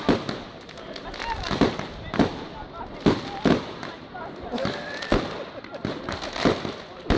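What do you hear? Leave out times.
Fireworks display.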